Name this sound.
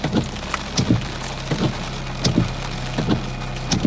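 windshield wipers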